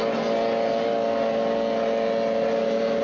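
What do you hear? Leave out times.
15 hp outboard motors of small racing boats running at racing speed, a steady pitched drone that holds the same pitch.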